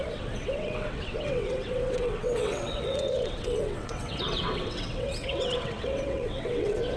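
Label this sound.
penduline tit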